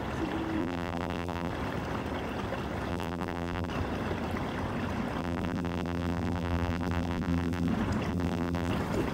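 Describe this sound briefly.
Shallow mountain stream trickling steadily over rocks.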